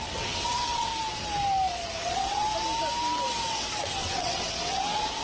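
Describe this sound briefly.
A siren wailing slowly.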